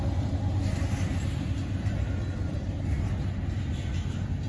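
Double-stack intermodal container train rolling past at a grade crossing: a steady, loud rumble of wheels on rail as the container well cars go by.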